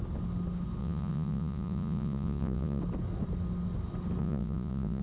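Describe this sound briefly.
Electric motors and propellers of a My Twin Dream FPV model plane in flight, heard from the onboard camera.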